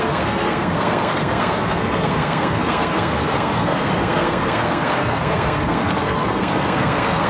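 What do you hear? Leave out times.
Anchor chain running out uncontrolled through a ship's windlass, a loud steady noise with the windlass brake smoking and sparking as it fails to hold the chain.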